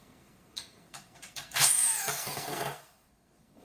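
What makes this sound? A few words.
electric drill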